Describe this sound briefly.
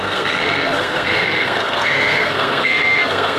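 Reversing warning beeper from a radio-controlled scale truck's sound module, beeping evenly at one pitch while the truck backs a container trailer.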